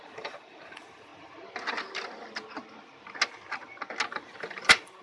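Irregular clicks and knocks of a power cable being handled and pulled out of an HP DeskJet GT 5810 inkjet printer, with one sharp, loud click about four and a half seconds in.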